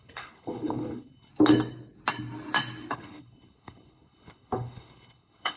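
Small glass jars and a plate clinking and knocking as wet paper-towel strips are lifted out of the jars and set down. There is a series of sharp clinks with a short ring, the loudest just under one and a half seconds in, and a few more after it.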